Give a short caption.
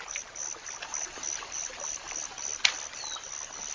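Shallow water splashing and trickling as wood storks and jabirus probe and dabble with their bills for fish. Behind it runs a steady, high, rapidly pulsing chirp.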